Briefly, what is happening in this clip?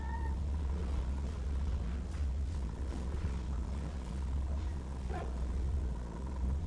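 Domestic cat purring.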